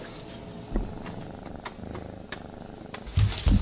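A kitten purring steadily, with a single knock about a second in and a few loud, deep thumps near the end.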